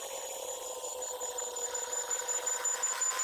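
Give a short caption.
Cat D6R2 crawler dozer working: a steady mechanical whine from its engine and drivetrain.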